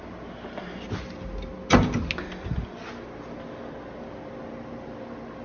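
Wooden kitchen cabinet doors opened, with a sharp clack about two seconds in followed by a few lighter knocks and clicks of the doors and hinges. A faint steady hum runs underneath.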